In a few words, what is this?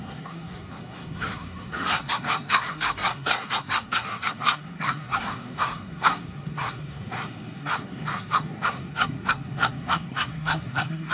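goose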